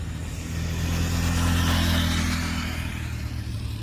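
KTM RC 390's single-cylinder engine as the motorcycle leans through a curve and passes by, its steady note swelling to a peak about two seconds in and then fading as it moves away.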